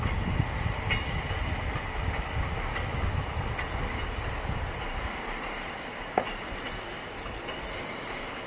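Diesel railcar rumbling low as it travels away over the rails, fading steadily. A single sharp click comes about six and a half seconds in.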